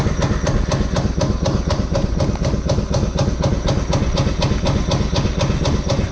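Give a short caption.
Small gasoline engine of a go-kart running close by.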